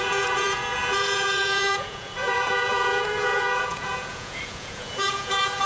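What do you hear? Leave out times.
Car horns of a passing convoy honking together almost without a break, several steady held notes sounding at once, easing off briefly a few times.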